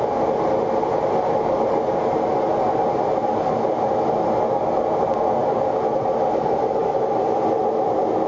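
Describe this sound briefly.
F/A-18 cockpit noise in flight: a loud, steady drone of jet engine and airflow that holds level without change.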